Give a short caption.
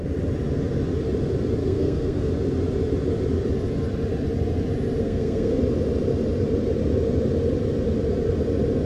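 Steady rumble of a U-2 reconnaissance plane in flight, heard from inside the cockpit: its F118 turbofan engine and the airflow over the canopy.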